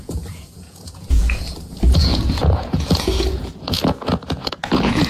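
Handling noise from a phone's microphone as it is carried and jostled against clothing and skin: irregular rustling, scraping and several knocks and bumps.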